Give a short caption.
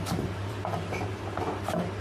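Kitchen knife slicing a red onion on a wooden chopping board: a run of quick, uneven knife taps on the board.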